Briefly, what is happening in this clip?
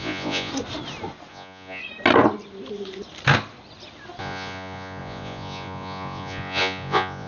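A knife cutting and trimming raw meat on a wooden cutting board: about six sharp knocks of the blade or meat hitting the board.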